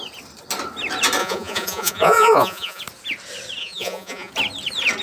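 Chickens calling: a steady run of short, high, falling peeps, and one loud wavering call just under two and a half seconds in. A few sharp clicks come from a wire cage door being handled.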